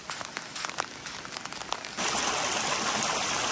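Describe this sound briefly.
Rain: separate drops striking a surface.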